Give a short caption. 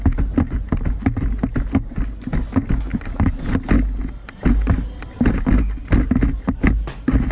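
Rapid footfalls and rattling gear of a police officer running on foot in heavy equipment, over a low rumble of buffeting on the body-worn microphone.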